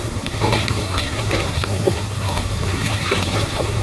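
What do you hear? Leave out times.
Calm sea water lapping faintly at a rocky shore, with small splashes and ticks over a steady low hum.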